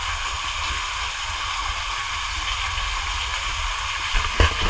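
Steady rushing hiss of running water in a cave pool, with a few low thumps near the end.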